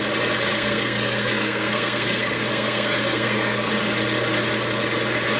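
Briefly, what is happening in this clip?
Wood lathe running while 220-grit sandpaper rubs on the spinning wooden tankard blank.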